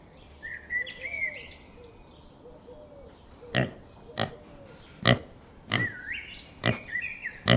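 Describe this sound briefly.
Birds chirping.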